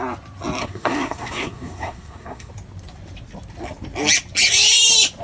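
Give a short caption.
Pigs squealing and grunting in short, harsh, loud bursts.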